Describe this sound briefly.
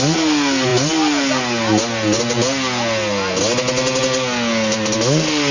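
Yamaha Raptor 660 quad's engine running, its pitch rising and falling again and again as the throttle is blipped.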